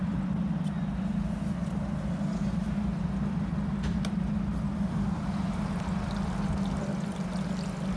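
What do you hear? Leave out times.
Twin Yamaha outboard engines idling with a steady low hum.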